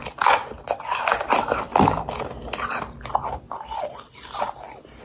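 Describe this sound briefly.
Close-up crunching and chewing of powdery, slushy ice.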